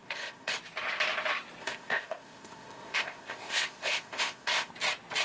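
Pocket-knife blade scraping along jute twine in short strokes, about three a second. It is fuzzing the fibres up into tinder that will catch a ferro-rod spark. About two seconds in there is one sharper scrape, then a pause of about a second before the strokes resume.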